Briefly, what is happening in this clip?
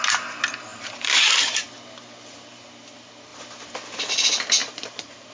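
Handling of a switching power supply and its sheet-metal cover being picked up and laid on the bench: three short bouts of scraping and clatter.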